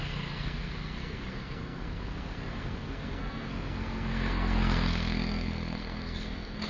員林電影城, Yuanlin City - Walking in the mall
Walking in the mall, In the alley
Changhua County, Taiwan, 18 March